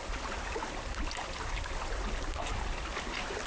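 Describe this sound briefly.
Lake water lapping and splashing in small irregular slaps.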